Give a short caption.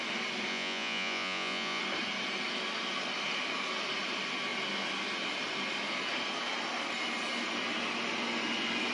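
Robot vacuum cleaner running across a wooden floor: a steady whirring with a low hum and a high whine.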